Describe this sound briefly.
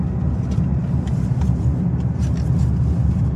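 Steady low rumble of a car's engine and road noise heard inside the cabin while driving, with a few faint ticks.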